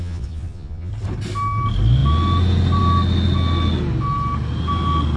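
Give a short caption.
Diesel dump truck reversing.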